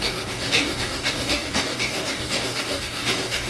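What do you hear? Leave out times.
Breath of fire.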